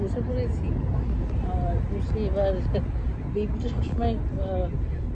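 Steady low rumble of a Fiat taxi driving, heard inside its cabin, with a person talking over it.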